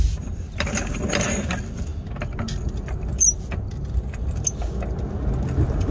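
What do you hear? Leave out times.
Metal hand tool clinking, rattling and scraping against the rear suspension hardware as a large wrench is worked onto the shock bolt.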